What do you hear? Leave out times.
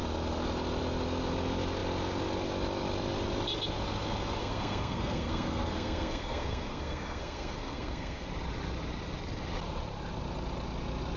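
Motorcycle engine under way on a hill climb.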